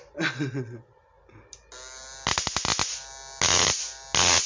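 A homemade two-MOSFET PWM high-voltage shocker circuit, driving a small half-wave transformer, starts a loud buzzing hum about two seconds in as its output is shorted to draw a spark. A rapid crackle follows, then louder bursts of arcing as the spark is drawn.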